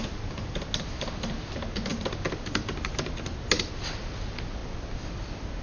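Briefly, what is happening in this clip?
Typing on a MacBook Pro laptop keyboard.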